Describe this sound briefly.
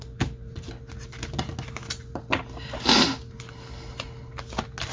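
Tarot and oracle cards being handled on a wooden table.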